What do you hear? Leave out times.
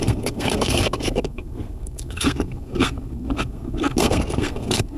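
A person chewing crunchy ridged potato chips with the mouth close to the microphone: a run of irregular crunches, with a few louder bites spread through it.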